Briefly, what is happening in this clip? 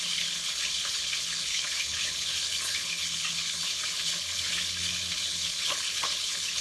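Veal sizzling in oil in a steel pot, a steady hiss with a low hum underneath.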